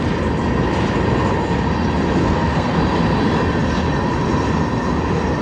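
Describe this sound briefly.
Freight cars of a manifest train rolling past: a steady loud rumble of steel wheels on rail, with repeated clicks and clanks as the wheels pass over rail joints and a faint steady whine underneath.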